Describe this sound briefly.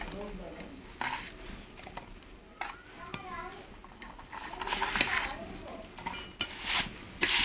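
Chopped vegetables and cashews dropped by hand into a stainless steel jar off a steel plate: scattered knocks and clinks on the steel.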